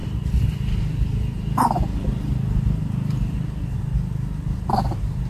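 An animal's short falling call, given twice about three seconds apart, over a steady low rumble.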